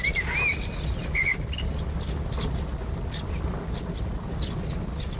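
Small birds chirping a few short times, over a steady low outdoor rumble.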